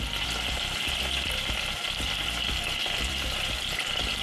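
Salmon fillets frying in extra virgin olive oil in a saucepan: a steady sizzle with fine crackling.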